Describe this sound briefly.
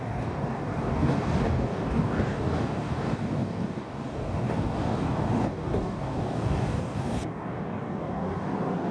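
Inside a Budd-built Metrorail rapid transit car as it rides along.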